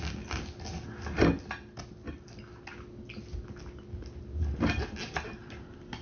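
Steak knife and fork cutting a bone-in cowboy steak on a plate: the knife sawing and the cutlery scraping and clinking against the plate, with louder knocks about one and a half seconds in and again about five seconds in.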